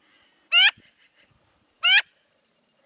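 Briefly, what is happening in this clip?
Black-billed magpie calling close by.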